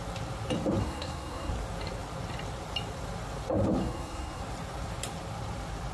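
Stir-fried noodles and vegetables sizzling quietly in a pan while a wooden spatula and a metal spoon knock and scrape against it: a couple of knocks a little over half a second in, a few light clicks, and the loudest knock about three and a half seconds in.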